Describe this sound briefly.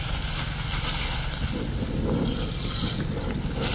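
Steady wind rumble on the microphone, with irregular rustling and crackling over it.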